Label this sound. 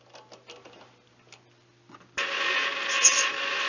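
file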